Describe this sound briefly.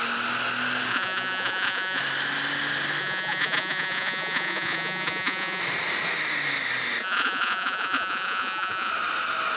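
Supercharged BMW M54 straight-six in an E46 325ti Compact running a fourth-gear power pull on a chassis dyno. The engine holds a steady note for the first part.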